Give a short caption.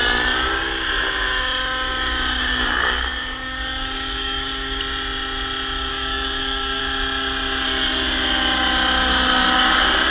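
Avant Aurora 90 radio-controlled helicopter in flight, its motor and rotor head running with a steady whine whose pitch dips and rises several times as it manoeuvres.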